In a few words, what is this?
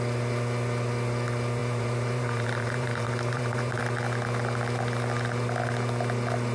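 espresso machine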